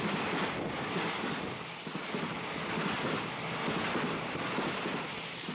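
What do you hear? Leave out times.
Container freight train passing close by at speed: a steady rumble with the wagons' wheels clattering rhythmically over the rail joints.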